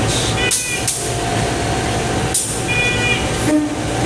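Diesel locomotive running steadily as it is coupled onto a passenger train set, with a few short sharp knocks over the engine noise.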